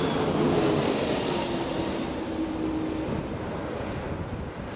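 Jet engines of an Airbus A330-300 airliner running on the runway and passing by, a steady roar that slowly fades, with a high whistle early on dying away and an engine tone sliding down in pitch midway.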